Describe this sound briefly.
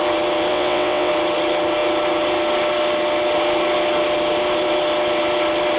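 Steady mechanical hum of a car ferry's onboard machinery heard from the open deck.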